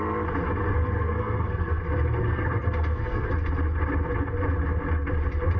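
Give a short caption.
Ford Fiesta Mk7 rallycross car's engine heard from inside the stripped, roll-caged cabin while racing.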